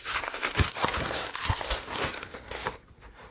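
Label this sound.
shoe handling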